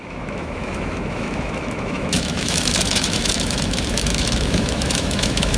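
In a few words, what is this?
rain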